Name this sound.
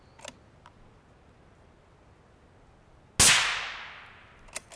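rifle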